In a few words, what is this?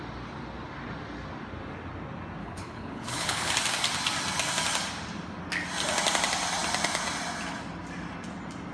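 power tool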